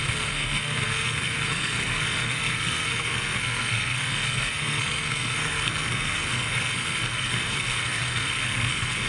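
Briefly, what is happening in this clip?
Sport motorcycle ridden at speed, heard from a GoPro mounted on the bike: steady wind rush over a low engine drone whose pitch shifts a little now and then.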